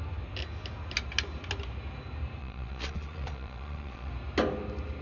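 Scattered sharp metallic clicks and one louder clank with a short ring near the end, from tools turning an International A26 diesel engine over by hand to bring the flywheel to its timing mark. A steady low rumble runs underneath.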